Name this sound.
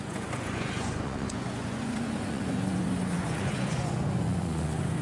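vehicle engine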